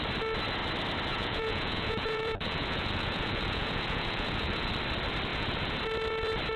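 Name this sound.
static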